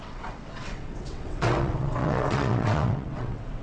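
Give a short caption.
A large plastic food-service bucket being handled.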